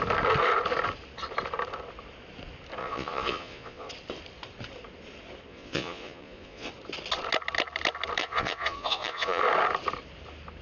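Paintball markers firing in fast strings of sharp pops, about seven a second, one run about six and a half seconds in and another near the end. Between them come bursts of scuffing and rustling as the player and the marker-mounted camera move behind the tyre bunker, the loudest of them at the start.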